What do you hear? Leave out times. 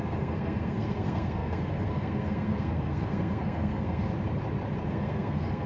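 Cummins ISL9 diesel engine of a 2011 NABI 40-foot transit bus running steadily, heard from inside the passenger cabin as a low, even drone. A few faint short squeaks sound over it.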